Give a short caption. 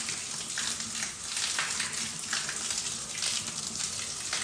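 Water pouring steadily from a carved stone wall spout into a stone basin: continuous splashing with many small drips and trickles.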